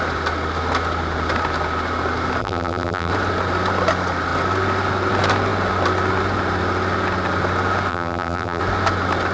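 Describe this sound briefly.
4x4 engine running steadily while the vehicle crawls along a rough forest track, heard from inside the cab. A few knocks come through the body over the bumps.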